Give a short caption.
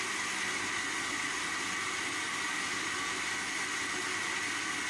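Countertop jug blender running steadily on a pink liquid mixture.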